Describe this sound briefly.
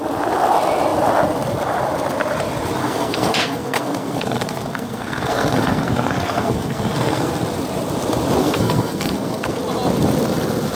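Skateboard wheels rolling steadily over rough asphalt.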